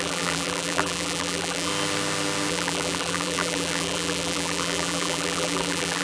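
Steady electrical hum made of several low tones, with a few faint short high beeps spread through it as keys are pressed on the duplicator's keypad.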